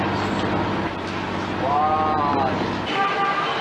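Street traffic: a vehicle engine drones steadily, with two short horn toots about two seconds in and a second later.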